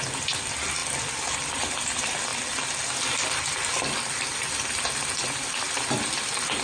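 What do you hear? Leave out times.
Mathri dough discs frying in hot oil on a low flame: a soft, steady sizzle with scattered light crackles and ticks, while a slotted steel spoon turns the discs over in the kadai.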